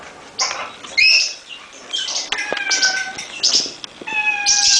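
Pet parrot calling: a run of short, harsh squawks and chirps, with two longer, level whistled notes about two and a half and four and a half seconds in.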